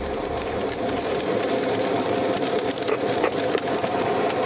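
Steady rush of airflow and rain on the canopy inside a glider's cockpit in flight through a thunderstorm, with a continuous buzzing hum under it.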